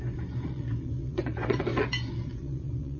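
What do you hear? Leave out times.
Makeup items being handled.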